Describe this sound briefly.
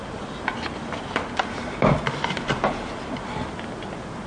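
Wood carving by hand: scattered light clicks and taps of a carving tool working and handling a wooden skull.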